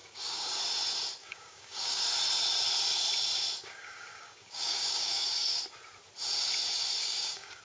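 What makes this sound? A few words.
mouth inflation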